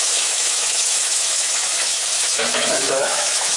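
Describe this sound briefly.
Starch-coated chicken strips deep-frying in a pan of hot oil: a steady sizzle.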